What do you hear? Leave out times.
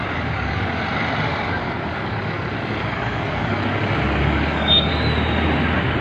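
Truck engine idling, a steady low hum that grows slowly louder.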